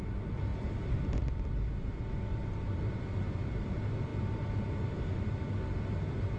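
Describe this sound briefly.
Boeing 757 cabin noise while taxiing: a steady low rumble from the engines at low power and the airframe rolling over the taxiway, with a thin steady whine above it.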